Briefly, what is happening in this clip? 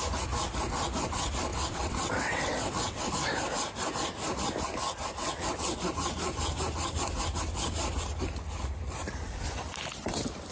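Folding hand saw cutting through a dead log with quick, steady back-and-forth strokes.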